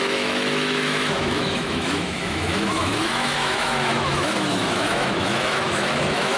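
Son-Uva Digger monster truck's supercharged V8 revving hard as it drives, the revs climbing and falling several times, over the din of a stadium crowd.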